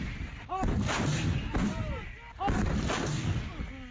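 M777 155 mm towed howitzers firing: two sudden blasts about two seconds apart, each trailing off in a low rumble, with excited shouts and whoops between them.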